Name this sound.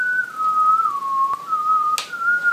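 whistling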